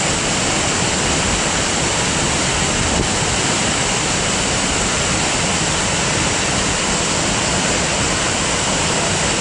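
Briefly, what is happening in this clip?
A 300-foot waterfall plunging into its pool: a steady, even rush of falling water.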